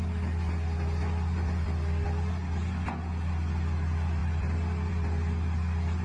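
Hydraulic crawler excavator's diesel engine running steadily at close range, a low even hum, while it digs out a pond.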